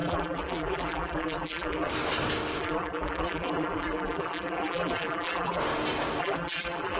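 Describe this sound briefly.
Ohmi Railway 900 series electric train (a rebuilt Seibu 101 series), heard aboard motor car Moha 901 while running between stations. A steady hum runs under a constant rumble.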